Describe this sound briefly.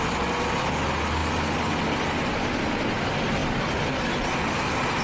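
Mercedes-Benz diesel bus engine running, its engine speed rising and falling several times as it pulls and changes gear.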